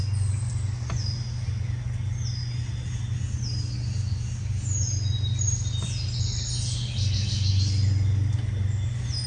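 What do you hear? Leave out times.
Birds calling.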